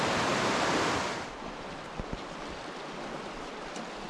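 Steady rushing noise of the river flowing below, dropping to a lower, even hiss about one and a half seconds in, with a couple of faint clicks a little past the middle.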